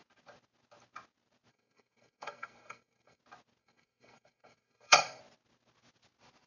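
Small clicks and scrapes of a tool and fingers prying at a CR2032 coin-cell battery in its holder on a circuit board, with one sharp, loud click about four and a half seconds in.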